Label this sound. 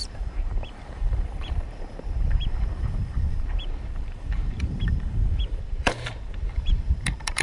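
crack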